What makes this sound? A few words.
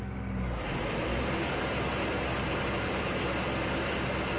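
combine harvester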